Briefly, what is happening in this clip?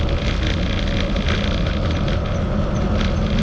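Steady low rumble of wind buffeting the microphone while riding a bicycle, with tyre and road noise and a dense scatter of small crackles over it.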